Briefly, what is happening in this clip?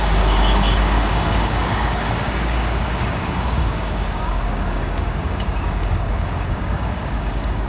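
City street ambience.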